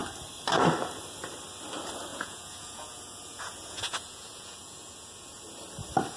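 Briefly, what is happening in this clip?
Steel tow chains and metal frame hardware clinking and rattling in a quick run of sharp clicks.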